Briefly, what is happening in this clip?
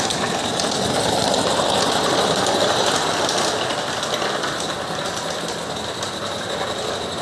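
Mamod live-steam model locomotive running under steam with a short train of wagons on 45 mm gauge track: a rapid chuffing, clicking rattle of its running gear and wheels on the rails.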